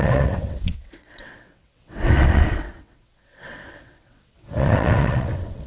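A woman breathing deeply and audibly in paced exercise breathing: three long, loud breaths with softer, shorter ones in between.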